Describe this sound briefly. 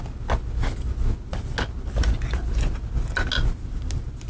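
Small clicks, taps and light scrapes of an FPV antenna and a receiver being handled in their foam-lined cardboard box, over a low rumble.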